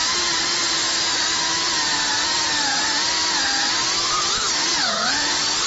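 5-inch FPV racing drone's brushless motors and propellers whining, the pitch wavering with throttle. Near the end the whine drops sharply and climbs back twice.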